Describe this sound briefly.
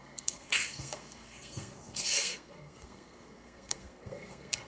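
A 16.9 oz plastic soda bottle's screw cap twisted open.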